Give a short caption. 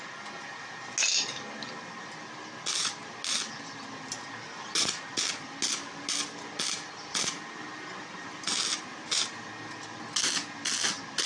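Metal pieces and hand tools clinking and tapping against a square-tube steel frame as a bracket plate is fitted and marked out: irregular sharp clinks, with a few louder knocks.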